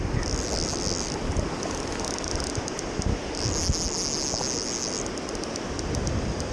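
Rushing river rapids and wind buffeting the microphone. Over them come four bursts of a high, fast clicking buzz, each about a second long: the click ratchet of a Cabela's RLS+ fly reel turning.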